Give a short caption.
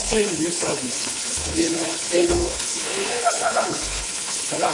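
Chicken pieces sizzling as they fry in hot oil in a pan: a steady high hiss that runs on unbroken, with wavering pitched sounds and short low knocks underneath.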